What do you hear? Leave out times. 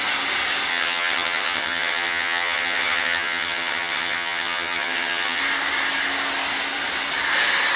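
Handheld hair dryer running steadily, blowing air at hair styled over a round brush.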